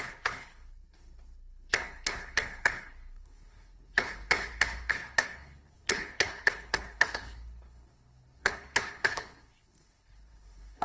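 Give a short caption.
A 1-inch firmer chisel chopping down into a wooden wedge blank.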